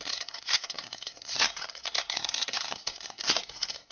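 Foil trading-card pack wrapper crinkling and crackling as it is pulled open by hand. It is a dense, continuous rustle of sharp crackles, louder in two stretches.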